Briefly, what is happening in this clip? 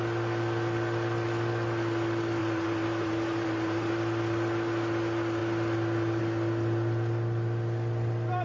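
Motorboat engine running at a constant speed, a steady drone with a fixed low hum and a higher steady tone over it.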